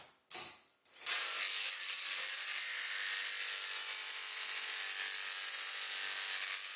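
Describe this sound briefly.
A few handling clicks.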